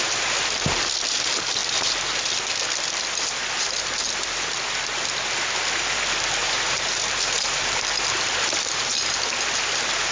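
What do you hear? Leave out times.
Mountain stream rushing steadily, an even wash of water noise.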